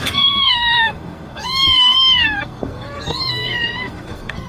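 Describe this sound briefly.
Young kittens meowing.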